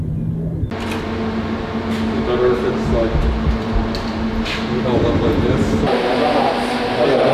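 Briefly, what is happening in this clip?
A steady, slightly wavering low engine hum from distant military vehicles driving in a column.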